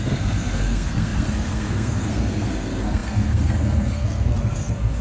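A car engine running with a steady low exhaust rumble that swells slightly a little past the middle.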